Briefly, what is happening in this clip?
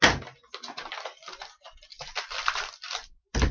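Shrink wrap and a cardboard hockey card box being cut, torn and opened by hand: stretches of plastic and cardboard crinkling and tearing, broken by about five sharp knocks as the box and packs are handled and set down on the table.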